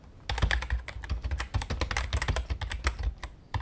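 Typing on a computer keyboard: a rapid, uneven run of key clicks starting about half a second in.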